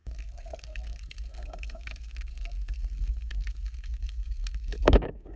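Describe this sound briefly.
Water sloshing and gurgling against a waterproof camera as a spearfisher swims and dives, over a steady low rumble.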